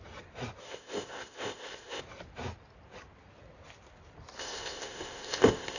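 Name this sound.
hand saw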